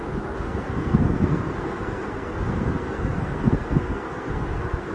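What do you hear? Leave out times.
Low, uneven rumble on the phone's microphone, like air buffeting it, over a steady hiss.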